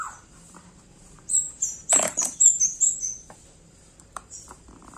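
A run of short, high-pitched chirps from a small animal, lasting about a second and a half from around one and a half seconds in, with a short louder burst in the middle and a few faint clicks near the end.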